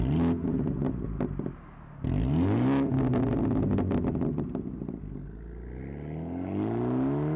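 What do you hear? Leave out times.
BMW 428i's turbocharged four-cylinder through an aftermarket RES valved exhaust.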